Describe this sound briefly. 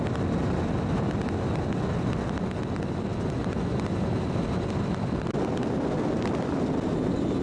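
Motor vehicle driving on a gravel road.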